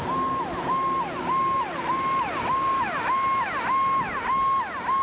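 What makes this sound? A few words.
fire truck siren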